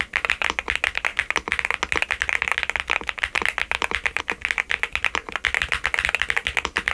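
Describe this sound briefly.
Typing on a NuPhy Gem80 mechanical keyboard with stock Gateron x NuPhy Raspberry 46 g linear switches, an FR4 plate, the stock silicone sock mount and double-shot PBT MSA-profile keycaps.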